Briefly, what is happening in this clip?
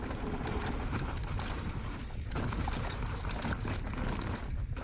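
Wind buffeting the helmet-camera microphone while a mountain bike descends a rocky dirt trail, with the tyres rumbling over the ground and sharp knocks and rattles as the bike hits rocks.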